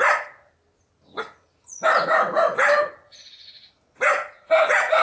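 Dogs barking in quick runs of several barks, with short pauses between the runs.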